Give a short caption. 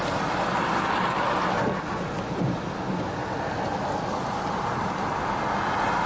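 Road traffic passing on a wet street, a steady hiss of tyres that swells several times as vehicles go by, mixed with a passenger train running across the railway bridge overhead.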